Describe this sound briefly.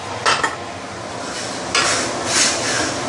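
Wooden spatula stirring cabbage and broth in a stainless steel pan, knocking against the pan in a series of sharp, irregular strikes over a steady hiss.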